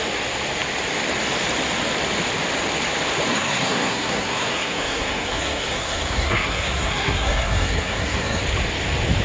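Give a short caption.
Small sea waves breaking and washing up a sandy beach.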